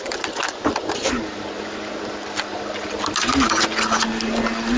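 Light clicks and rattles of twin-core solar cable being handled and pulled through a roof cable-entry gland box, scattered in irregular clusters. A faint steady hum sits underneath from about a second in.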